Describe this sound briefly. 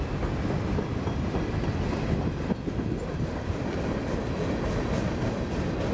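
Mixed freight cars (autoracks, covered hoppers and boxcars) rolling past on a CN manifest train: a steady rumble of steel wheels on rail with clickety-clack over the rail joints.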